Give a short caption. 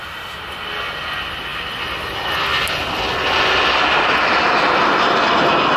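Jet airliner's engines at take-off thrust as it lifts off and climbs out.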